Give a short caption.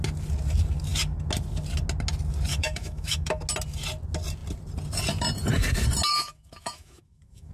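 Metal tool scraping and clinking inside the cast aluminium gearbox bellhousing as dirt and clutch-lining dust are cleaned out: many short, sharp clicks and scrapes.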